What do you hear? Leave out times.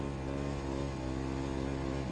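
Yamaha dirt bike engine heard from the rider's seat.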